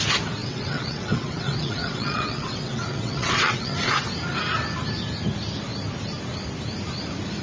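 A hand wiping and smoothing over a fiberglass kayak hull, spreading styrofoam-based patching glue: a few short scuffing swishes, the loudest two about halfway through. Birds chirp in the background throughout.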